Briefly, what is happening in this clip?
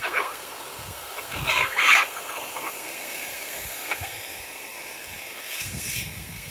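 Steady hiss of a water spray showering caged Amazon parrots.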